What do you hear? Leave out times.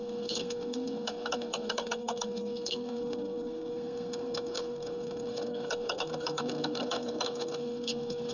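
Vintage Bertram metal lathe running with a steel workpiece in the chuck.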